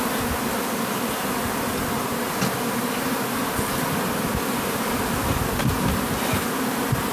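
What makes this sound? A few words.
honey bee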